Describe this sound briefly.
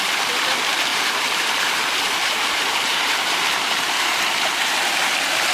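Splash-pad fountains running: ground jets spraying and a mushroom fountain's curtain of water pouring onto the shallow pool, a steady rushing, pattering hiss.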